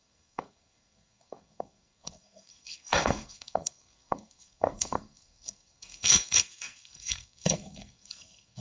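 Handling noises as a glued ebony knife handle is pressed together and a screw clamp is set against it on a wooden worktop: scattered light clicks and knocks, the loudest about two and a half seconds in and about six seconds in.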